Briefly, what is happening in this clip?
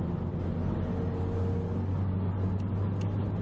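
Steady road and engine noise of a moving car.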